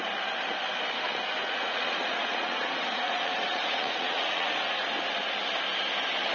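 Kubota L4508 4WD tractor's diesel engine running steadily under load as the tractor drives through deep paddy mud.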